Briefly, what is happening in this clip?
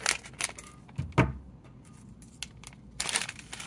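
A crinkly plastic nori package being snipped open with scissors and handled, with the crisp dried nori sheets pulled out of it. It is a run of crackling and crinkling, with many sharp clicks and a few short pauses.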